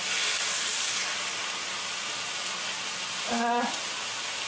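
Chicken breast pieces sizzling steadily as they fry in olive oil in a cast-iron skillet, with a brief vocal sound about three and a half seconds in.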